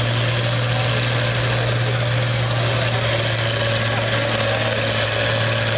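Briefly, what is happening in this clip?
International Harvester farm stock tractor's diesel engine running hard under load, pulling a weight-transfer sled.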